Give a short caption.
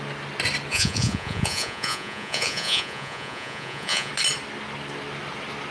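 Metal utensil clinking and scraping against a cooking pot in short bursts.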